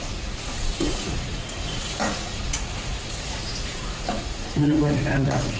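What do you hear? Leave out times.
Food sizzling and frying in a pan while it is stirred, with scattered clicks and scrapes of the utensil against the pan.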